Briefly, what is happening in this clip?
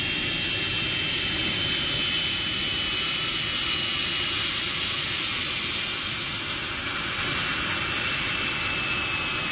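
Jet car's turbine engine running at the rear of the car, blasting exhaust flame: a continuous rushing noise with a high turbine whine that slowly falls in pitch.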